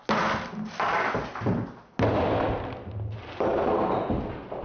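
A cleaver forced through a pumpkin on a wooden cutting board: several rough crunching stretches as the rind and flesh split, a sharp knock a little past two seconds in, and a low thud near the end.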